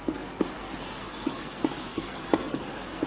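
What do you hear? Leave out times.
Marker pen writing on a whiteboard.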